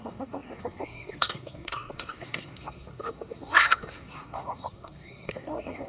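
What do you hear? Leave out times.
Chickens clucking.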